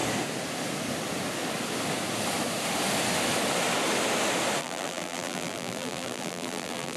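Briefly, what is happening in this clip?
Ocean surf breaking on a sandy beach.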